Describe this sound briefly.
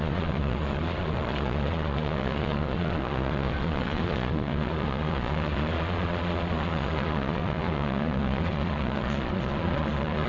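Loud, steady engine and road noise heard from inside the cab of a moving truck: a continuous rumble, with a faint high whine that comes and goes several times.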